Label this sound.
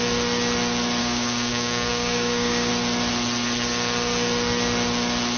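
mains hum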